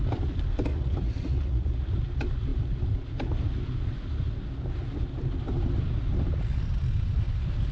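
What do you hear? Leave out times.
Wind buffeting the microphone of a moving bike rider, with a few faint clicks.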